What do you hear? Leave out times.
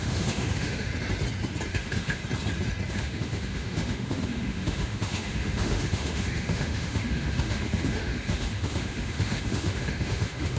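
A train passing, its wheels on the rails making a dense continuous rumble with fine rapid clatter.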